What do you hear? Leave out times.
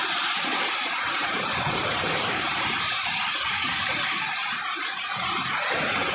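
Shallow seawater sloshing and splashing as a hand and a scoop net are worked through it among the rocks, feeling for a fish.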